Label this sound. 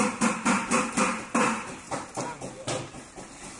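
knocking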